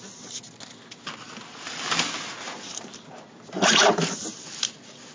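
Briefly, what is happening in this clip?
X-ACTO paper trimmer cutting sheets, five sharp cutting strokes at irregular intervals, with fainter rustling of paper being lined up and flipped between cuts.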